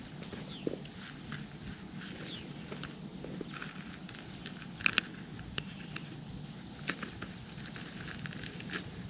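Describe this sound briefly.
Hands mixing and kneading moist corn carp bait, with soft crackling handling noises and a few sharp clicks, two close together late on, over a low steady hum.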